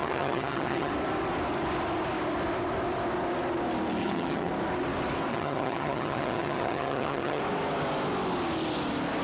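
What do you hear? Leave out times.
Engines of several racing pickup trucks running hard together around an asphalt oval, loud throughout. Their pitch keeps sliding down and climbing back up as the trucks sweep past and go through the turns.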